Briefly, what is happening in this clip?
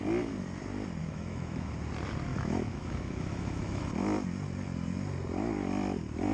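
Off-road dirt bike engine revving up and dropping back over and over as the rider works the throttle through the gears.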